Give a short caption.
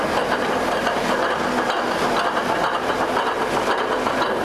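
Excavator engine and hydraulics running while a REMU screening bucket's rotating discs sift compost: a steady loud mechanical noise with a few held tones.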